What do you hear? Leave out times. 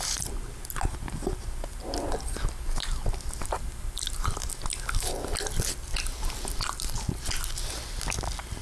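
Close-miked eating sounds of a person spooning ice cream from a paper cup with a plastic spoon: irregular wet lip smacks, spoon clicks and chewing.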